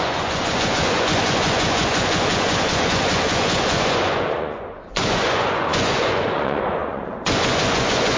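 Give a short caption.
Sig Sauer MCX Spear 7.62x51/.308 rifle fired in rapid strings of shots. A few short pauses let the echo die away between strings.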